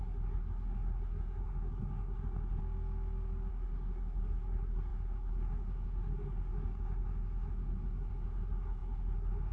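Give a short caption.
Heavy machine's engine running steadily, heard from inside its cab: an even low rumble with a constant whine over it.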